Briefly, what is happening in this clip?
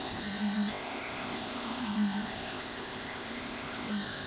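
Shark upright vacuum cleaner running on carpet.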